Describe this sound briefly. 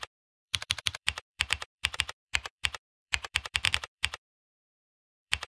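Computer keyboard typing in bursts of keystrokes separated by short pauses.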